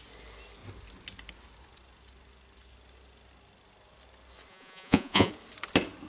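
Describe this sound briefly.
Irregular clicks, taps and knocks of a cordless impact driver's hard plastic housing being handled and pried with a screwdriver on a wooden tabletop, with quieter stretches between.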